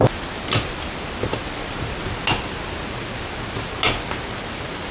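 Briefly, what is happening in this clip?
Irregular sharp metallic clicks and knocks as a long metal rod tool is worked into and against a Honda Astrea (Cub-type) engine's aluminium crankcase.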